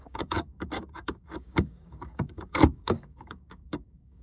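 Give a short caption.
Irregular clicks, taps and knocks of hand work on plastic dashboard trim: a screwdriver working a screw inside a dash opening, with plastic parts and the connector knocking against it.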